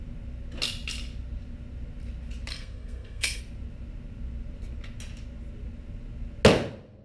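A single loud pistol shot about six seconds in, ringing off the walls of the indoor range, over a steady low hum. Several fainter sharp clicks and knocks come before it.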